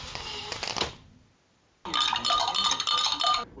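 Light clinking of tableware, a metal spoon or utensil against crockery, about a second and a half of rapid clicks with a ringing tone, after a brief stretch of hiss and a short dead-silent gap.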